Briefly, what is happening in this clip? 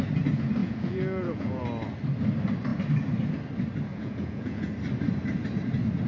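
A long freight train of autorack cars rolling past close by: a steady rumble of steel wheels on the rails, with many small clacks running through it.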